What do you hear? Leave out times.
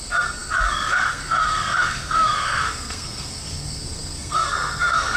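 A bird calling faintly.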